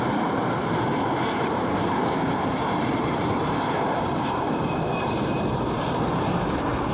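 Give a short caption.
Airbus A330-300 with Rolls-Royce Trent 700 turbofans at takeoff thrust as it lifts off and climbs out.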